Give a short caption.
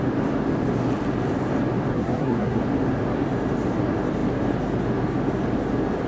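Marker pen writing on a whiteboard, faint strokes over a steady low room hum.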